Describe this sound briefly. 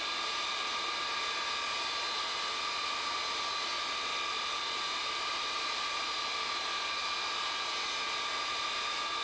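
Pratt & Whitney J57 turbojet engines of a KC-135A Stratotanker running steadily on the ground during a maintenance engine run, heard from inside the cockpit: an even rush of engine noise with several high whining tones that hold level.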